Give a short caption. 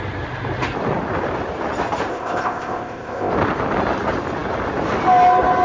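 Passenger train running, its wheels clacking over the rails.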